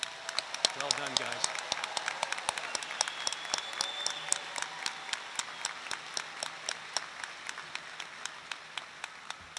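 A large audience clapping, with a few voices cheering about half a second in. The applause builds quickly, then slowly thins out.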